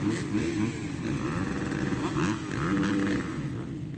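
Several motocross bikes running at the start gate, their riders blipping the throttles so that the engine notes overlap and rise and fall in pitch.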